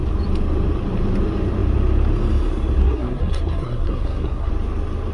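Steady low engine and road rumble of a kindergarten shuttle vehicle, heard from inside while it drives.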